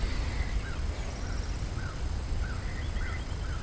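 Outdoor background with a bird repeating a short call about twice a second and a brief run of quicker, higher chirps from another bird, over a low steady rumble.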